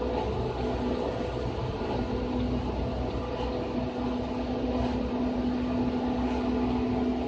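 Running sound inside a Seibu 2000 series electric train's motor car, MoHa 2375, moving steadily: a constant rolling rumble and wheel noise with a steady low hum that grows stronger about halfway through.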